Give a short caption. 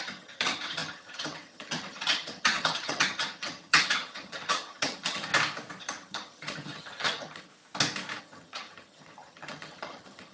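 Irregular plastic clicks and scrapes as a toilet seat's fixing is tightened by hand from underneath.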